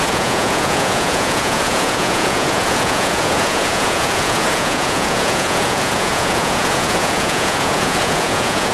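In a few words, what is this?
hiss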